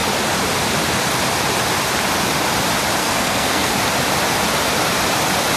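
Rapids of a rocky creek rushing steadily over boulders, a constant even noise of white water.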